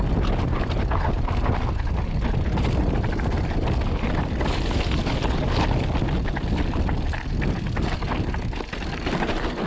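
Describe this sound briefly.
Mountain bike riding down a rough trail: steady wind rush on the camera microphone, with the bike clattering and knocking over bumps throughout.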